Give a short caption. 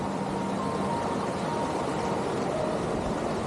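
Mountain stream rushing over boulders, a steady, even rush of water.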